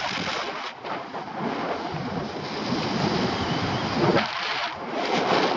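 Wind rushing over the camera microphone of a paraglider in flight, a loud rushing noise that swells and eases, with a couple of brief drops.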